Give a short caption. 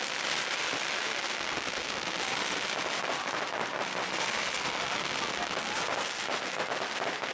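Fireworks display.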